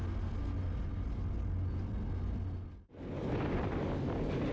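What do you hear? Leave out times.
Freight car rolling at speed: a steady rumble of steel wheels on rail with fine clattering, and wind buffeting the microphone.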